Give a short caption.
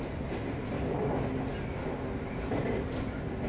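Joshin Line electric train running at speed.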